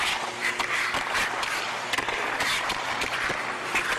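Hockey stick blade clacking against pucks on ice, with skates scraping. The sharp clicks come at an irregular, quick pace over a steady scraping hiss.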